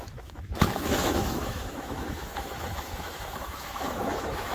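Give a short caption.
Snowboard sliding and carving over packed, groomed snow, a steady scraping hiss that swells and fades with each turn, mixed with wind buffeting the microphone.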